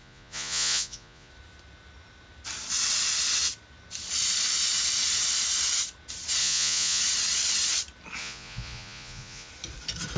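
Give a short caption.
An airbrush sprays a filler coat of Spectraflame paint onto a die-cast car body, trigger on and off.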